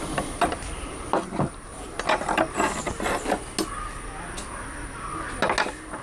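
Sharp metallic knocks and clinks, several in a row at uneven spacing, as steel rebar is bent by hand on a pinned bending plate, the bar striking the steel pins and plate.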